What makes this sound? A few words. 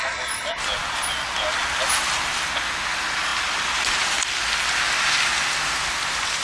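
voices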